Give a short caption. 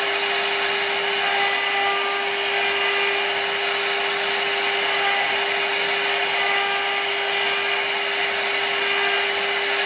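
CNC router spindle running steadily with a constant whine as its small carving bit cuts a relief pattern into a wooden panel, with a continuous hiss from the cut.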